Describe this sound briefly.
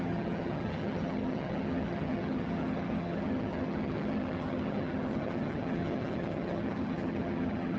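Mumbai suburban EMU local train rolling slowly along the platform as it pulls in, a steady rumble with a low electrical hum under it.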